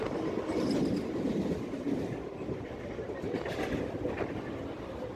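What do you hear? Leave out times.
Mumbai suburban electric local train running at speed, heard from on board.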